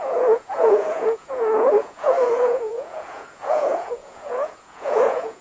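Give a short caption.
Singing sand whistling as it is pushed into.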